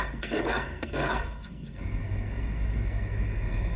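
A metal file scraped across the rusty steel blade of an old butcher cleaver, three rasping strokes in about a second and a half.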